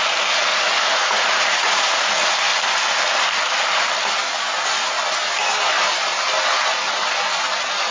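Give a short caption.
Zucchini stir-fry with onion and chili peppers sizzling steadily in a frying pan while a spatula stirs it, with a few sharp scrapes and knocks of the spatula against the pan.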